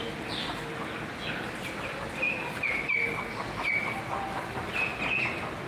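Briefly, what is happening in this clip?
Poultry calling.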